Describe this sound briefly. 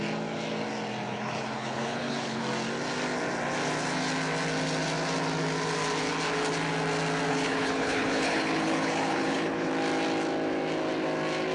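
Outboard engines of race boats running hard, several at once.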